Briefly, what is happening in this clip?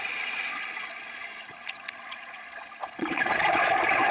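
Scuba diver breathing through a regulator underwater.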